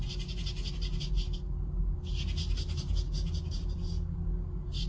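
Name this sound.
paper rubbing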